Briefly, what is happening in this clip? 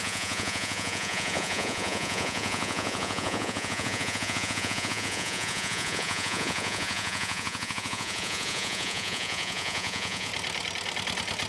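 Lombardini 325 cc single-cylinder diesel engine of a converted Royal Enfield Bullet motorcycle running steadily, a rapid, even beat of firing strokes.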